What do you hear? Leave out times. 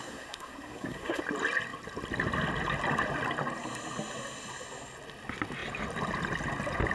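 Scuba diver breathing through a regulator underwater: a short hiss on each inhale.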